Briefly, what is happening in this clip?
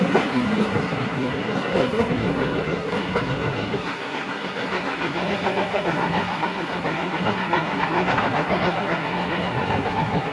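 DB class 78 steam tank locomotive and its coaches rolling past, wheels clacking over the rail joints.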